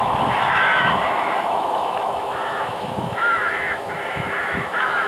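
Crows cawing, a string of short calls repeated every second or so.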